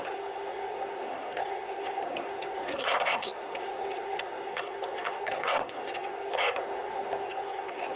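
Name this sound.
plastic bag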